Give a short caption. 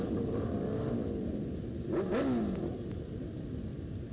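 A crowd of motorcycle engines idling together, with several bikes revving up and down.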